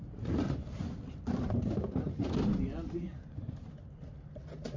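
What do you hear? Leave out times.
Cardboard boxes and crumpled newspaper packing being handled and unwrapped, with rustling, crinkling and knocks of things being moved. Short stretches of indistinct talk come and go.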